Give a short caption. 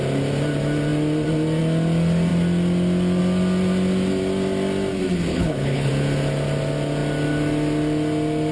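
TVR Vixen race car's engine, heard from inside the cockpit, running hard under full throttle.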